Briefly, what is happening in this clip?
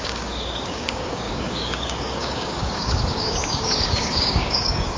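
Outdoor ambience with small birds chirping and singing in the background, in short repeated phrases.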